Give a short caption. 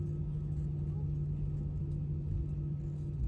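Airbus A320 cabin noise on the runway after touchdown: a steady engine hum with two held tones over a low rumble from the airframe and wheels.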